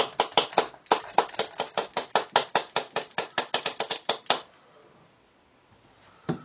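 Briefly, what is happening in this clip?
Contents of a cut-open aerial firework shell, its stars, poured out into a bowl on a kitchen scale: a short rushing pour.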